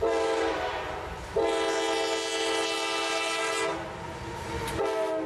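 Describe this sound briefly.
Freight locomotive's multi-note air horn blowing four blasts, long, short, long, short, over the low rumble of the approaching train: the horn signal sounded for a grade crossing.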